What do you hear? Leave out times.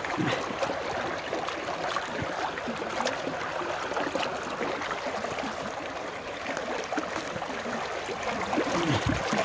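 Shallow, clear stream running over stones.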